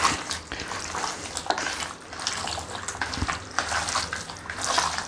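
Irregular wet squishing of a bare hand mixing raw mutton pieces into yogurt and spice powders in a plate, working in a marinade.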